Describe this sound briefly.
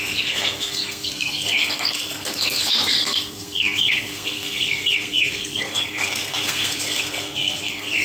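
A flock of young Australorp chickens peeping and chirping continuously in a dense high chatter, with an occasional louder single call. A steady low hum runs underneath.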